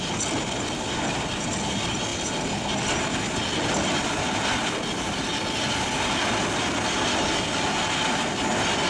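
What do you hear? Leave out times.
Morbark HT1684 Predator tracked shredder working, its 500 hp engine running steadily under load with a steady whine held over the din. The slow-speed shredder grinds the waste wood.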